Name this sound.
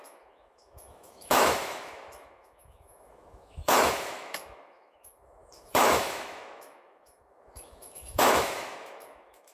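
pistol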